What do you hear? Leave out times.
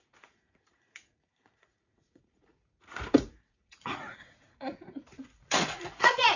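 A few faint light clicks of handling.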